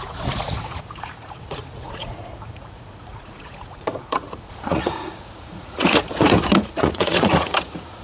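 An arrowed fish splashing at the surface beside a boat, with the rattle of gear and line. Near the end comes a quick run of loud knocks and thumps as the fish is handled aboard and put into a plastic cooler.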